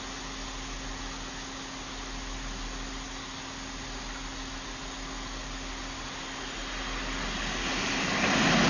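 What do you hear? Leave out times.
Great Western Railway train running through the station: a steady engine hum.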